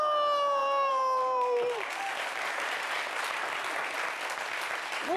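Studio audience letting out one long drawn-out shout that slowly falls in pitch, then breaking into applause and clapping for the rest.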